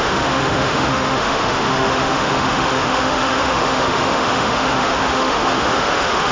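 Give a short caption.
Onboard sound of a BTE Delta Vortex RC flying wing in flight: its electric motor and propeller hum under a heavy, steady hiss.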